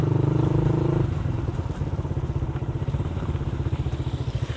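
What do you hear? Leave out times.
Motorcycle engine running under way, its pitch rising and falling several times as the rider speeds up and eases off, over a steady low rumble.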